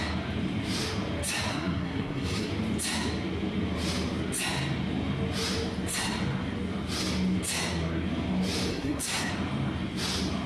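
Sharp, hissing breaths forced out in rhythm with one-arm kettlebell swings, about three short breaths every two seconds, over a steady low room hum.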